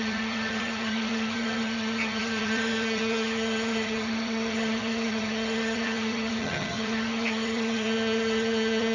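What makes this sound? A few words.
CNC router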